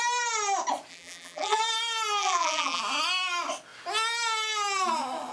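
Newborn baby crying hard while being wiped down with a washcloth in a sponge bath: three long wails, each rising and falling in pitch, with short gasps for breath between them.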